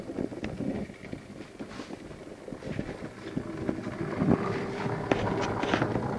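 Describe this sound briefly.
HOe narrow-gauge model train running on its track, a small steam locomotive and coaches giving a continuous uneven rumble of motor and wheels.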